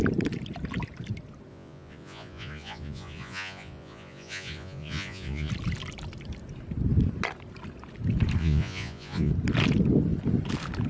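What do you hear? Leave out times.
Shallow lake water sloshing and splashing around wading legs and hands as snails are picked and rinsed.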